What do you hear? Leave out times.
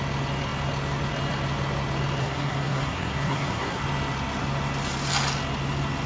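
Diesel engines of asphalt paving machinery, a paver and a Roadtec material transfer vehicle, running with a steady, deep hum.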